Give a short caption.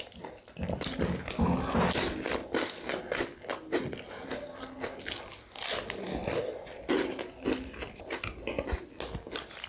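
Close-up eating sounds.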